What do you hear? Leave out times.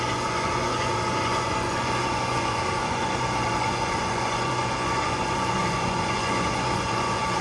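Steady machinery hum with several steady tones layered over it, holding an even level throughout.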